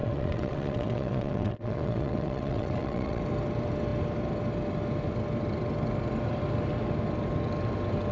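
A steady mechanical hum with a constant tone over a low rumble. It drops out for a moment about one and a half seconds in, then carries on unchanged.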